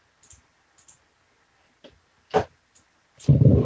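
A few light clicks over quiet call audio: faint ticks early on, then one sharper click about two and a half seconds in. Near the end a louder rush of noise starts up, running into a voice.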